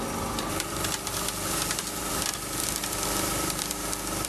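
Liquid nitrogen being poured from a large dewar into a smaller dewar, hissing and crackling as it boils off on contact with the warm vessel. Underneath is the steady hum of the rotary roughing vacuum pump running.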